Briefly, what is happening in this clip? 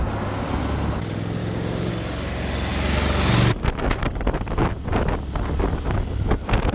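Honda X-ADV's 745 cc parallel-twin engine under way, its pitch climbing and dropping back several times as it speeds up and shifts, with heavy wind buffeting on the helmet-mounted action camera's microphone.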